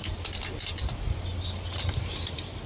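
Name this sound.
model locomotive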